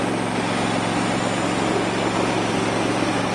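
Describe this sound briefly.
Ride-on miniature railway locomotive running steadily along the track: a constant mechanical drone with a steady low hum that holds its level throughout.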